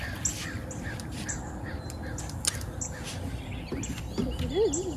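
Birds calling in the background, a scattering of short chirps and calls.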